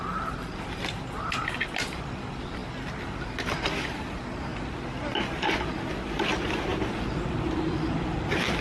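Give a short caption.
Handling of a camera and lens: irregular clicks, taps and light rattles as a lens is fitted to the camera body and the camera is worked by hand, over a steady low hum.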